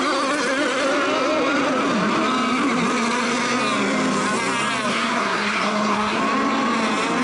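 Several radio-controlled racing boats' engines running at high revs during laps, their overlapping pitches wavering up and down as they throttle and turn.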